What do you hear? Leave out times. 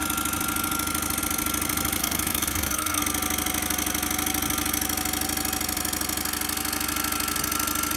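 PM Research No. 3 model steam engine running steadily, its flywheel belt-driving a small dynamo that lights a lamp bulb. A steady hiss with a faint wavering whine.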